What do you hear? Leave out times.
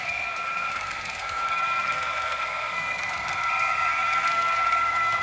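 H0-scale model train running on the layout.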